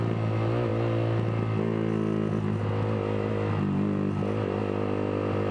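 Yamaha R15 V3's single-cylinder engine, through an aftermarket Villan exhaust, running at a fairly even pitch while the bike is ridden.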